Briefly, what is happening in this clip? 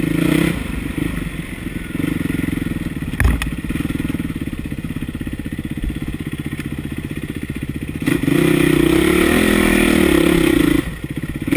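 Yamaha dirt bike engine running on a rocky trail, its pitch rising and falling as the throttle is worked.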